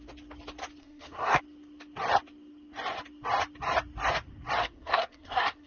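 Flat hand tool scraping across a concrete countertop in about nine short strokes, spreading a coat of epoxy. A faint steady hum runs underneath.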